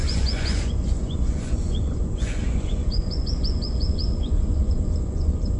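Bird calls from a nature video playing on the dashboard tablet: two quick runs of about seven short, high chirps, one near the start and one about halfway through, with a few single chirps between. A steady low rumble sits underneath.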